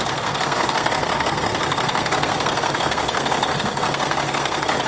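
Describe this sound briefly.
Caterpillar C18 twin-turbo six-cylinder diesel engine of a power unit running steadily.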